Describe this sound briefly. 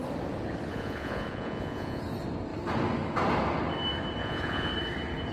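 Joloda Trailerskate automatic loading system running steadily as it moves racks of tyres along its floor rails.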